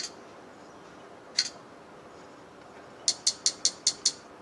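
Key-press clicks from typing on a smartphone's on-screen keyboard. There are two single clicks, then a quick run of six clicks in about a second as keys are tapped.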